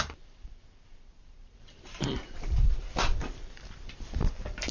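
A brief swish at the very start, then from about two seconds in a handful of short, dull knocks and thumps with faint rustling between them, as of someone handling things at close range in a small room.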